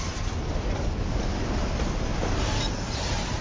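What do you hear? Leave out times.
A string of empty freight cars (boxcars and hopper cars) rolling past close by, a continuous rumble with steel wheels clacking over the rail.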